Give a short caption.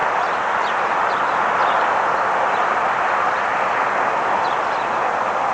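Distant freight train of covered hood wagons rolling past on the track: a steady, even rolling noise. Brief high bird chirps are scattered over it.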